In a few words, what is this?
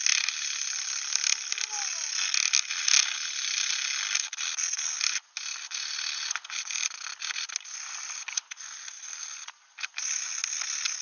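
wire brush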